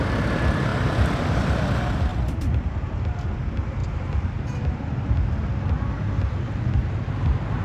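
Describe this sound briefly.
Street traffic.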